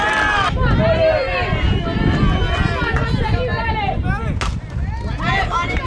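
Several voices of players and spectators shouting and cheering over one another at a softball game, with wind rumbling on the microphone. A single sharp crack about four and a half seconds in, as of a bat hitting the softball.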